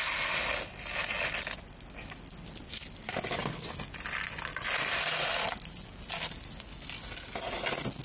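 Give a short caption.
Slime being pressed and squeezed by hand, including dark slime flecked with gold foil: many small sticky pops and clicks.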